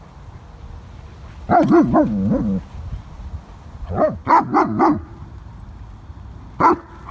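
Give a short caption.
A young German shepherd play-barking to get another dog to play.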